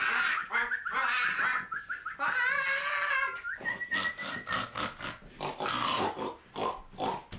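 People imitating animal noises: high, warbling pig-like squeals for the first half, a short held high note around the middle, then a quick run of short bursts like laughter.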